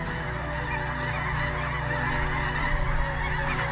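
A large flock of snow geese calling in flight, a dense continuous chorus of many overlapping honks.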